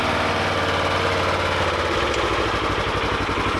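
Polaris Ranger XP side-by-side UTV engine running as the machine is driven slowly. Its note drops slightly a little under two seconds in.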